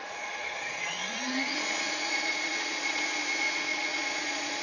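6040 CNC router spindle spinning up from rest, its whine climbing in pitch for about a second, then running steadily at high speed, about 18,600 RPM against a command of 20,000.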